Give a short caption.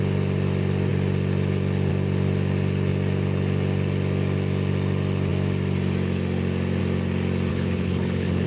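Portable fire pump engine running steadily at high revs under load, feeding water to two hose lines, with a steady hiss above the engine note.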